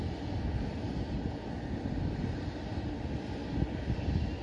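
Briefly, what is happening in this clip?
Bombardier Challenger 350 business jet taxiing, its two Honeywell HTF7350 turbofans running at low taxi power: a steady jet rumble.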